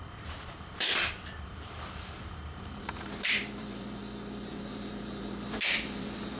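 Three sharp hand claps, evenly spaced about two and a half seconds apart. A faint steady hum comes in about two and a half seconds in.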